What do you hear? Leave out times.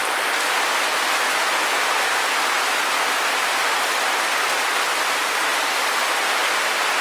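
Steady rain falling, a continuous even hiss that holds the same level throughout.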